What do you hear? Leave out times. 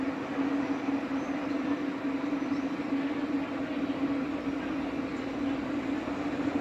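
Electric multiple unit at a station giving off a steady electrical hum.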